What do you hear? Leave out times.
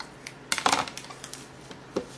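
Kitchen handling sounds.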